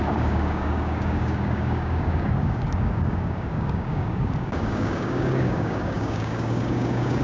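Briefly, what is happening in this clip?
Black Mercedes-AMG S-Class coupé's engine accelerating away from a standstill, its note climbing several times as it pulls through the gears, over steady city traffic noise.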